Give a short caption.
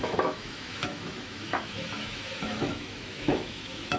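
Onions and green capsicum sizzling in a metal kadai on the stove, with a slotted metal spatula stirring and scraping the pan. A few sharp scrapes and clinks stand out over the steady sizzle.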